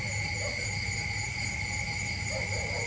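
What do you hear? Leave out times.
A steady chorus of insects: several constant high tones, the highest finely pulsing, over a low hum, with faint short sounds scattered through it.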